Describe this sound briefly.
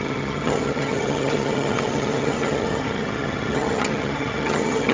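John Deere compact tractor's diesel engine running steadily while its backhoe works, with a handful of sharp cracks and knocks as wood and roots splinter and the bucket strikes logs.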